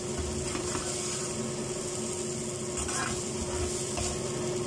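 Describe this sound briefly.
Food frying in oil in a frying pan, stirred with a metal spatula that scrapes and clicks against the pan over a steady sizzle. First potato sticks are stirred and scooped.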